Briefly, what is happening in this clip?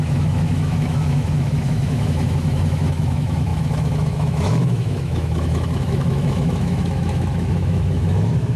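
Classic muscle car engines running at low speed as the cars cruise past one after another: a deep, steady exhaust rumble.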